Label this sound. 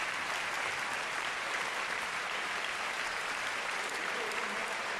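applause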